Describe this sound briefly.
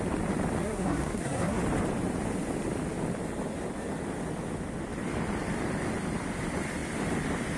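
Strong wind buffeting the microphone over surf breaking and washing against a rock breakwater, a steady dense rush throughout.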